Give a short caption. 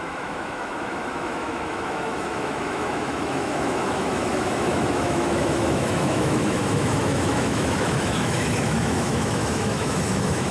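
JR East KIYA E195 rail-carrier train approaching and passing close by.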